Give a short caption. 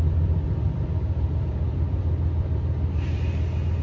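Diesel engine of a 9640-series railcar heard from inside the cabin: a steady low hum.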